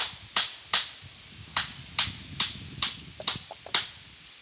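A kitchen knife cutting through a firm raw vegetable held in the hand, about ten crisp snaps as pieces are sliced off, with a short pause a little over a second in, then stopping about four seconds in.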